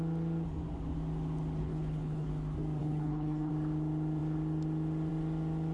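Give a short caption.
Single-turbo Toyota 2JZ straight-six in a 1995 Soarer pulling under light load on the road.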